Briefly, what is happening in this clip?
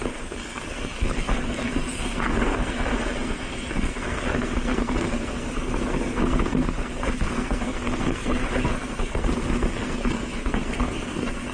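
Mountain bike riding fast over a rocky dirt fire road: tyres crunching on gravel and the bike rattling over the bumps, with wind rushing over the microphone.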